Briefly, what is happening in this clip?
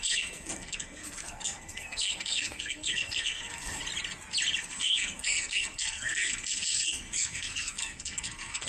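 Several guinea pigs chewing fresh leafy greens: a dense, continuous run of quick crisp crunches and rustling stems, with a short lull late on.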